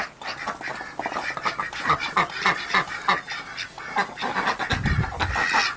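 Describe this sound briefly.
A flock of domestic ducks quacking, with many short calls overlapping throughout.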